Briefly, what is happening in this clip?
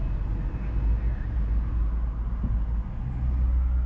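Car driving on a city street.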